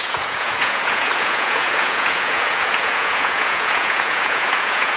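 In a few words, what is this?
audience applause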